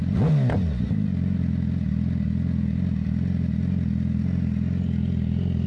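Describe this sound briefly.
BMW S1000RR's inline-four engine through an aftermarket exhaust, idling and revved in quick free-rev blips. Each blip rises sharply and falls back to idle.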